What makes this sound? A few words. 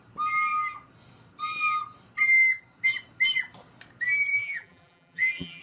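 toy horn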